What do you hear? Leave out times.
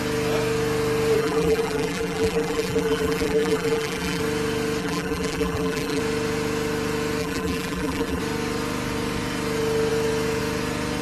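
Drain-cleaning machine running with a steady hum while its line is fed into a clogged storm drain to clear it.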